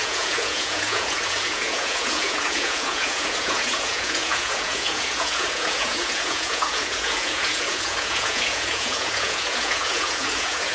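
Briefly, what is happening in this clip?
Running water trickling and splashing steadily, with small drips and splashes scattered through it.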